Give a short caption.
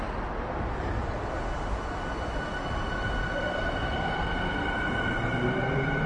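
Electric subway train pulling out of the station.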